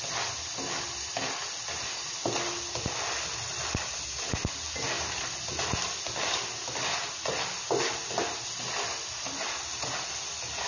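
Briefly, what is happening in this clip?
Sliced banana chips frying in hot oil in a wok: a steady sizzle with frequent small crackling pops.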